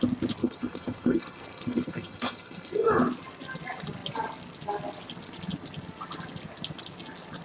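Thick sloppy joe sauce of ground meat and tomato simmering in a pot, with faint, irregular plops and pops of bursting bubbles.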